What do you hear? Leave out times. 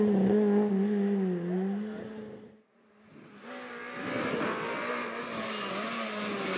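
Renault Clio Williams Group A rally cars' 2.0-litre 16-valve four-cylinder engines revving hard through corners: two passes split by a sudden cut.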